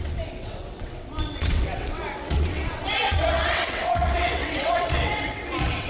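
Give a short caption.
A basketball dribbling on a hardwood gym floor amid sneaker footsteps and spectators' voices echoing in a gymnasium.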